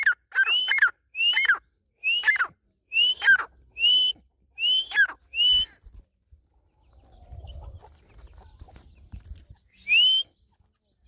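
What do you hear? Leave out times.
Irani teetar (a partridge) calling.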